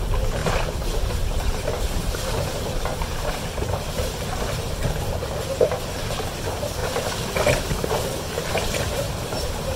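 Honey bees buzzing around a hive entrance, with brief louder buzzes as single bees pass close, strongest about five and a half and seven and a half seconds in.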